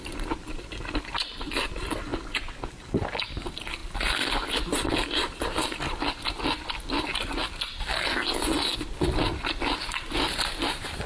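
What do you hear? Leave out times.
A person biting and chewing mouthfuls of soft spicy braised pork intestines (huachang), with a steady run of small wet clicks and smacks.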